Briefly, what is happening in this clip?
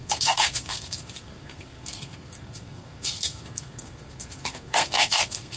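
Chopsticks scraping and scooping rice filling out of a bowl.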